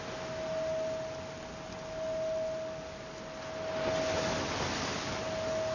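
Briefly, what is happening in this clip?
Ocean surf breaking and washing in.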